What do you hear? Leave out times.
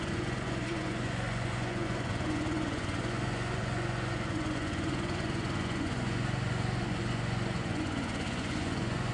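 Small engine of a homemade tractor running steadily under load as the machine drives, its pitch wavering up and down a little.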